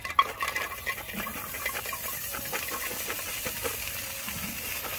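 Fried insects tipped from a plastic plate into a steel wok, pattering and clicking onto the metal over a steady sizzle from the hot pan.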